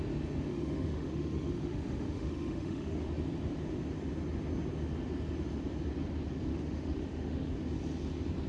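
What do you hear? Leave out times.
Boeing 737-300 airliner and its towbarless pushback tug running during pushback: a steady, continuous mechanical hum with low engine tones.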